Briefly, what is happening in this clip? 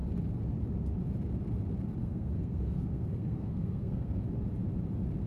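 Steady low-pitched cabin noise of a jet airliner in flight: engine and rushing-air noise heard from inside at a window seat.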